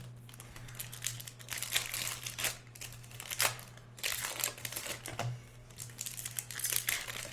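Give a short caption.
Foil trading-card pack wrappers crinkling and tearing open in the hands, in repeated bursts, over a steady low hum.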